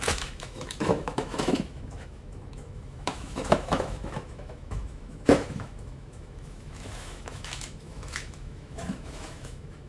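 Foil-wrapped trading card packs crinkling and rustling as they are handled and stacked on a tabletop, with several sharp clicks and taps, the loudest about three and a half and five and a half seconds in.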